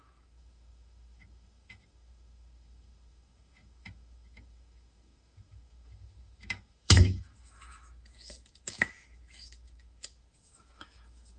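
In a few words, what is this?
desoldering pump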